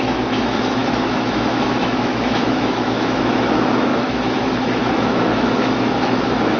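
Steady hum and hiss of background noise, with a few faint ticks.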